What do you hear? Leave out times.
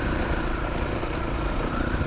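KTM 690 Enduro's single-cylinder engine running under a rush of wind noise on the move.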